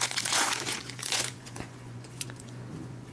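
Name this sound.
card pack wrapper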